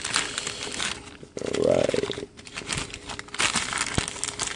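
Clear plastic bag crinkling and tearing in the hands as a #35 chain breaker is pulled out of its packaging, with irregular crackles throughout and a short pitched sound about two seconds in.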